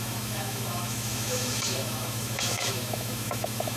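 A steady low hum with a few light, sharp clicks or taps. They begin about two seconds in, come as a close pair, then as a quick run of three or four near the end.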